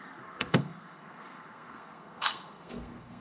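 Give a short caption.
A sharp tap and a few clicks and knocks.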